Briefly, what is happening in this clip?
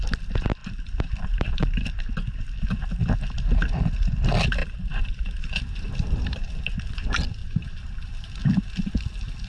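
Underwater noise picked up by a diver's camera as a spearfisher works a speargun into a rock hole: a low rush of water with many sharp clicks and knocks.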